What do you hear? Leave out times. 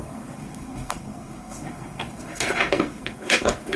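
Plastic K'nex rods and connectors clicking and snapping together as a frame is built, with pieces knocking on a wooden tabletop. The clicks come in irregular clusters.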